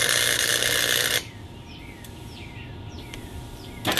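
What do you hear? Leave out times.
Wire-feed welder arc crackling on steel in two runs.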